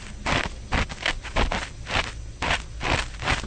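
Ear pick scratching and scraping inside the silicone ears of a 3Dio binaural microphone for ASMR ear cleaning, in short, uneven strokes of about three a second.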